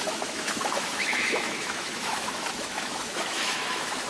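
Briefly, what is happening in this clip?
Boots wading and sloshing through shallow sewer water while water trickles, with scattered clicks and knocks of gear.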